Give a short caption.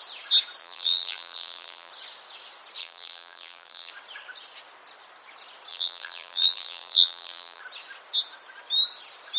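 A flock of small songbirds chirping and twittering densely, with many short high calls overlapping.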